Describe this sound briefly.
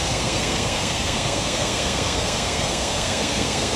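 Mountain stream water rushing, a steady unbroken rush.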